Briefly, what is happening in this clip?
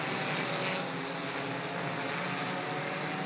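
A pack of four-cylinder Pure 4 stock race cars running at racing speed, several engines sounding together in a steady drone whose pitches slide slightly as the cars go through the turn.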